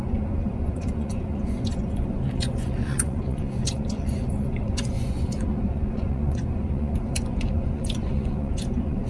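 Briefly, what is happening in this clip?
A person chewing and eating a Dairy Queen Blizzard with cake pieces in it: scattered small wet mouth clicks and smacks, over a steady low hum in a car cabin.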